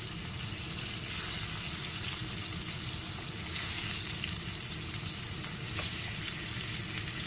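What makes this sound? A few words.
frying fish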